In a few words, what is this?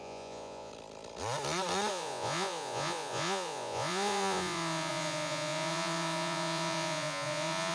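chainsaw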